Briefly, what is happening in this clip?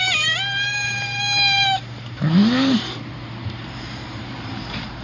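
Domestic cat meowing.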